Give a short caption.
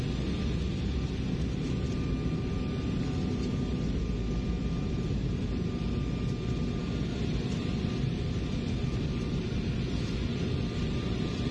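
Cabin noise of an Embraer E190 jet airliner on final approach with flaps extended, heard inside the cabin over the wing: a steady low roar of engines and airflow with faint steady whining tones.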